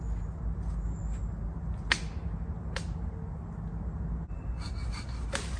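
Dead twigs and branches cracking sharply as the fallen wood is handled: a snap about two seconds in, another a second later, and a few more near the end, over a steady low rumble.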